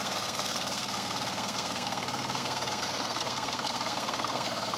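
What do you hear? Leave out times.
Mini tractor's small single-cylinder diesel engine running steadily under load while its rear rotary tiller churns through stubble-covered soil.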